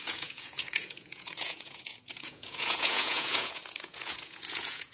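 Plastic Fita cracker packet crinkling as it is handled, in irregular bursts, loudest about three seconds in.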